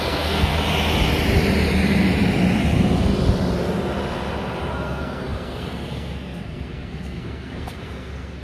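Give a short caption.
A passing vehicle.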